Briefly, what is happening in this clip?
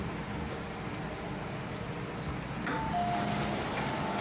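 Hong Kong MTR M-Train standing at a platform with a steady low rumble.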